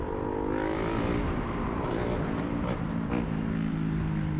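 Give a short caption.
Road vehicles passing close by, among them a pickup truck towing a utility trailer, their engines running with a pitch that rises and falls as they go by.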